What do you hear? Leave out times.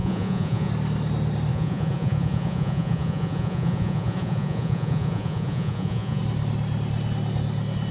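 Small high-wing plane's engine running at taxi power, heard from inside the cabin.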